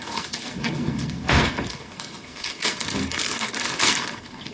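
A plastic food storage bag crinkling as it is pulled out and opened. A single sharp knock comes about a second in.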